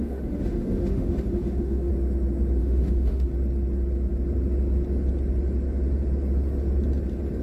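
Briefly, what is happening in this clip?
Car engine and road rumble heard from inside the cabin while driving.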